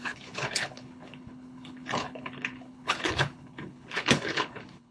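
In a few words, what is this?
knife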